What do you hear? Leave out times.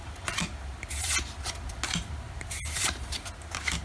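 Trading cards being shuffled through by hand one at a time: soft slides of card stock against card stock and small snaps as each card is moved to the back of the stack.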